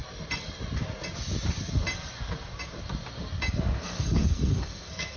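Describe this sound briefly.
J. Neils Lumber Co. Shay #5 geared steam locomotive moving slowly with a coach train: repeated bursts of steam hissing over a steady low rumble.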